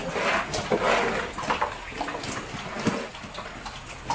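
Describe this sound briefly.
A sow and her nursing piglets grunting and squeaking in short calls now and then, among scattered light knocks.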